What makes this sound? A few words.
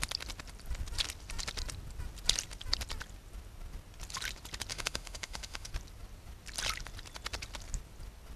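bird bathing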